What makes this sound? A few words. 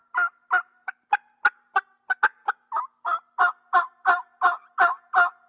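turkey call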